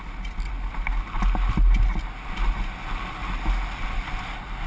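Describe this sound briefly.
Wind buffeting a helmet-mounted action camera as a downhill mountain bike runs at speed over a rough dirt track, with the bike's tyres on loose dirt and frequent knocks and rattles from the bike over bumps.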